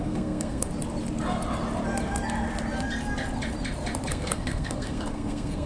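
Rabbits chewing banana leaf close to the microphone: a quick run of small crisp crunching clicks, several a second.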